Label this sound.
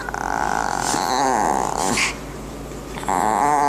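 dog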